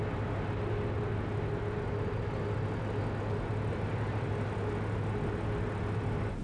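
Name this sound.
car engine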